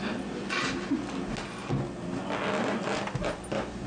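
Rustling and handling noises with a few short knocks, most likely from handling the long rubber balloon and from someone brushing close to the microphone.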